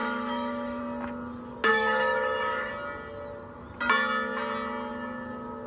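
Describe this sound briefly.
Peal of three church bells in A, cast by Carlo and Giuseppe Bonavilla in 1798, swung full circle.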